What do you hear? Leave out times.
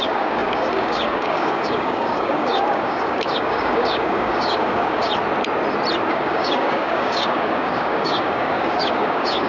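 Steady wash of surf breaking on a sandy beach.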